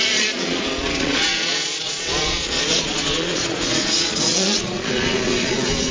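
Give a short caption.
Several small two-stroke 65 cc youth motocross bikes racing through a corner, their engines revving up and down over one another as they pass, with no let-up.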